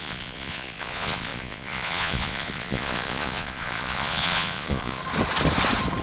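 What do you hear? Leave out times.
Wind buffeting the microphone and the scrape and hiss of a snowboard sliding over chopped-up packed snow during a downhill run, getting louder as the run goes on.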